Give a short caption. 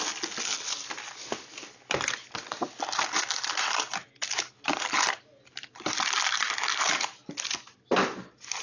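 Crinkling and tearing of plastic and foil wrappers as a box of Upper Deck Series 2 hockey cards and its packs are opened, in several bursts with short pauses between them.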